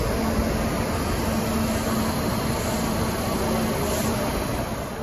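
Steady hum and whir of stationary, coupled Kintetsu limited-express electric trains idling, with a low tone that fades in and out.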